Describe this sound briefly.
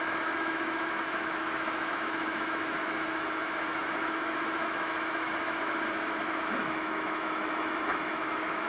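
Electric stand mixer running steadily at one speed, a motor whirr with a constant hum, its twin dough hooks beating a wet brioche batter of flour and eggs in the bowl.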